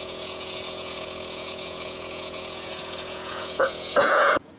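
Compressor nebulizer running: a steady motor hum with a strong airy hiss, with a brief louder change just before it cuts off suddenly near the end.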